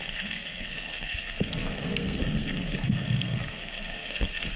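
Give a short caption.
Underwater sound heard through a camera housing on a reef dive: a steady hiss with irregular clicks and low knocks.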